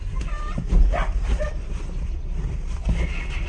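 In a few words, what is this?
animal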